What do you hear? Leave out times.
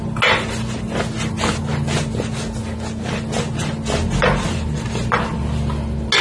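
White plastic rolling pin working bread dough on a hard countertop: quiet rubbing and rolling, broken by several sharp knocks as the pin is set down on or bumped against the counter.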